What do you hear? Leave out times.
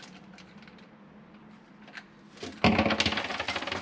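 Clear plastic parts bag crinkling and rustling in several separate bursts as black ABS P-trap pieces are pulled out and handled.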